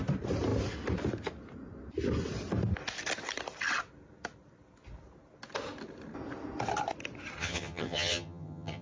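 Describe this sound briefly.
Hands handling and arranging skincare products and their packaging: irregular clicks, taps and crinkles of plastic containers and foil sheet-mask packets, coming in quick clusters with short pauses between.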